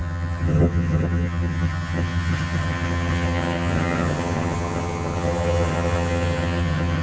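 Kubota BX compact tractor's three-cylinder diesel engine running steadily under work, with a short low rumble about half a second in.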